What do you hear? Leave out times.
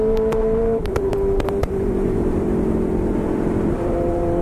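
Yamaha FZ25's single-cylinder engine heard from on board under acceleration.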